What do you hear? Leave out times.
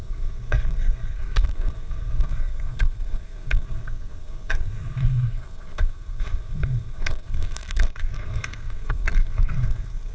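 Ice axe picks and crampon points striking and scraping on frozen waterfall ice: many sharp, irregular strikes over a steady low rumble on the microphone.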